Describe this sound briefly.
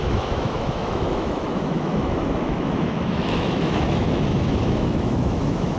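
Ocean surf breaking and washing up a sandy beach, with wind buffeting the microphone.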